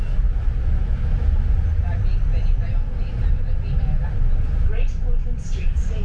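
Steady low rumble of a London double-decker bus under way, heard inside the upper-deck cabin.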